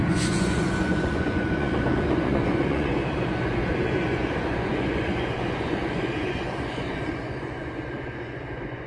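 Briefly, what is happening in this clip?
GO Transit MP40 diesel locomotive 661 and its train passing at about 72 km/h.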